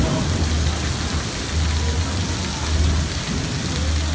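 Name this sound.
rain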